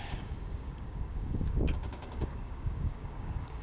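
Light clicks of a flat-tappet lifter being handled and drawn from its bore in an opened Honda GX140 crankcase: a quick run of small ticks a little under two seconds in, over a low steady rumble.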